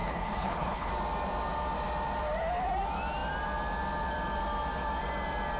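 Motor vehicles running, with a steady deep rumble and a high steady whine; about two and a half seconds in, a second whine rises in pitch and then holds.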